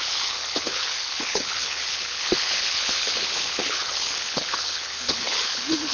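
Raw sliced beef and chopped garlic sizzling loudly in hot oil in a wok, stirred with a metal spatula that clicks and scrapes against the pan about a dozen times.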